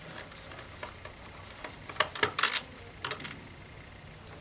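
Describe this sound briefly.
Light clicks and taps of a screwdriver and small screws as screws are taken out of a laptop's case and set down. The clicks come one by one.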